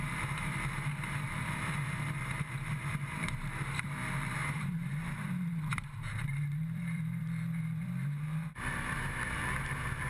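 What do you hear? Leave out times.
Polaris RZR XP 900 side-by-side's twin-cylinder engine running hard on the trail; its note drops and climbs back up several times as the throttle is eased and reapplied.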